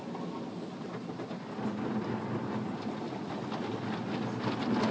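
Automatic car wash machinery running, heard from inside the car as a steady rumble that grows louder toward the end.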